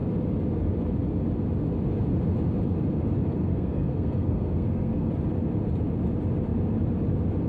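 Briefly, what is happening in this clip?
Airbus A320 cabin noise heard from a window seat over the wing while descending on approach: a steady low rumble of the engines and rushing airflow.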